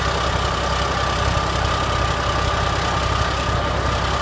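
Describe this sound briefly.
Iveco Trakker rally truck's diesel engine idling steadily, with a steady high whine over its low rumble.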